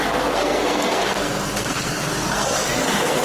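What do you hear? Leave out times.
Model railway locomotive running round the layout, a continuous rolling rumble of small wheels on the track and the loco's electric motor.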